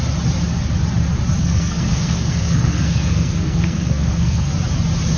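Steady low background rumble with an even hiss above it, with no distinct calls or knocks.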